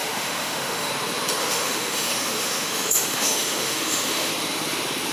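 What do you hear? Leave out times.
Outdoor ambience.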